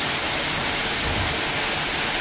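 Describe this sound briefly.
Heavy downpour rain falling on trees and surroundings, a steady even hiss.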